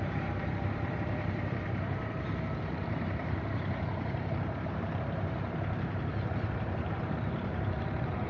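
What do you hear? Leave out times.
Steady drone of a wooden abra water taxi's engine, heard on board, with water noise around the hull.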